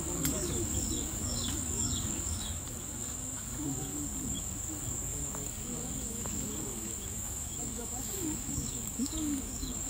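Outdoor ambience: a steady high-pitched insect drone, with a bird calling a quick run of short descending notes twice, about half a second in and again near the end, over a faint low murmur.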